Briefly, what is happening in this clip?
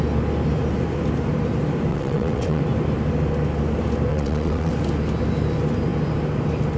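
Steady drone of an airliner cabin in flight, engines and rushing air, with a faint steady tone above it and a few light clicks.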